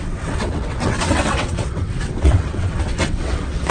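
Packing tape being pulled off a cardboard comic mailer, with scraping and rustling handling noises and a few sharp clicks.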